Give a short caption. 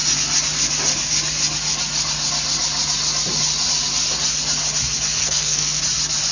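A shellac-charged french polishing rubber scrubs pumice powder across a veneered wood panel in fast circular strokes, making a steady gritty rubbing.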